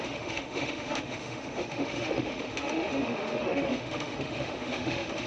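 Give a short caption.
Overturned box truck being dragged on its side across concrete pavement by a rotator tow truck: steady metal-on-concrete scraping and grinding full of small clatters, over a diesel engine running.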